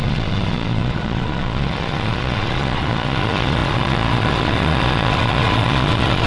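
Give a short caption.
Caterpillar 3208 V8 diesel in a White 4-225 four-wheel-drive tractor running steadily under load, pulling a tandem disc harrow whose blades cut through corn stubble and soil.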